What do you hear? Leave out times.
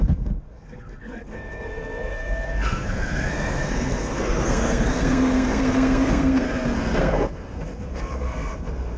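Traxxas RC trucks heard from an onboard camera: electric motor and gear whine rising and falling with the throttle, over tyre and dirt noise and wind rush on the microphone, with several sharp knocks from bumps and landings.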